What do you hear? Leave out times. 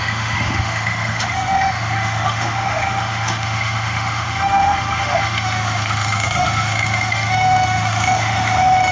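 New Holland 3600-2 tractor's three-cylinder diesel engine running steadily under load, towing a heavily loaded trailer over rough field ground.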